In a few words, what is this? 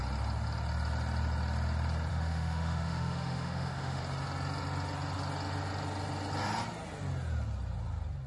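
truck engine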